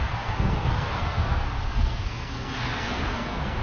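Wind buffeting an action-camera microphone, an uneven low rumble over a steady outdoor hiss that grows a little brighter near the end.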